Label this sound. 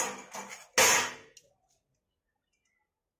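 tools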